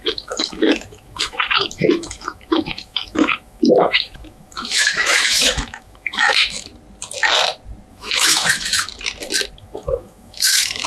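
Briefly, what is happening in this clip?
Close-miked eating of KFC food.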